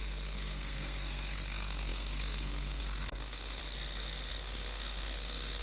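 Small battery-powered DC hobby motor running steadily, spinning the fan of a homemade model jet engine, with a high whine. It cuts out for an instant a little over three seconds in and comes back louder.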